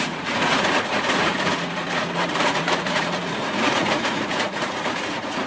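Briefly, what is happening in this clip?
NASCAR stock car crashing, heard from the car itself.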